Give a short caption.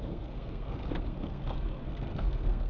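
Vehicle engine and road noise picked up by a dashcam while driving in traffic: a steady low rumble that starts abruptly after a moment of silence.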